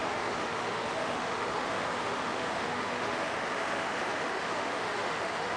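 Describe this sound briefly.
Extra 230 aerobatic monoplane in flight, heard from inside the cockpit: its four-cylinder Lycoming engine and propeller give a steady drone under loud rushing airflow noise.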